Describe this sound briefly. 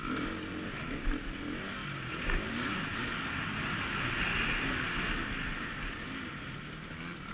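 Motocross bike engine heard up close from the rider's own machine, revving up and down as the rider accelerates and shifts over the dirt track.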